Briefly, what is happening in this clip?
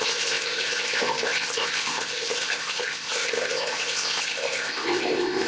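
Tap water running steadily into a basin, with draining water churning below the stream.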